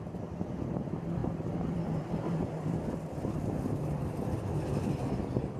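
Territet–Glion funicular car running downhill on its track: a steady low rumble with a wavering hum and faint ticks of wheels on rail.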